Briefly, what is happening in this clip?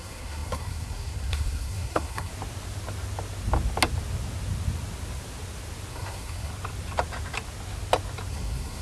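Irregular light clicks and taps from a tool working the clamp bolts of a chainsaw mill fitted to a chainsaw bar, over low steady background noise.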